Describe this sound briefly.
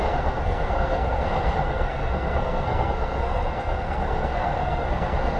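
Running noise heard inside an electric commuter train moving at speed.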